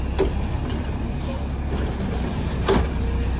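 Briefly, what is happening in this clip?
Garbage truck running, its engine revving up and settling back several times, with scattered metallic clanks and bangs.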